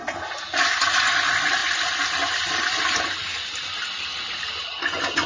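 Toilet flushing: water rushes loudly into the bowl and swirls down the drain, starting about half a second in. After a couple of seconds it settles to a quieter steady rush, with a few brief louder gushes near the end.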